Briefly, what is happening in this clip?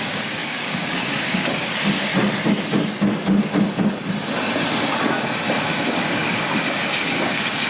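Steam locomotive working.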